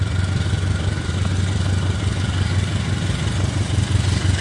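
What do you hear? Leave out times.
Diesel locomotive engine running with a steady low rumble, growing gradually louder.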